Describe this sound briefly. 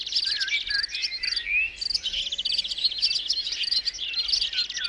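A dense, continuous chorus of insects trilling, with many short bird chirps scattered over it.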